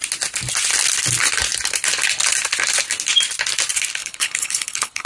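Foil trading-card booster-pack wrapper crinkling and crackling as it is pulled open by hand, a dense run of quick crackles.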